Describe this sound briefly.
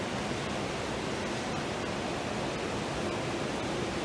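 Steady rush of churning water in a log flume's channel, an even hiss with no pauses.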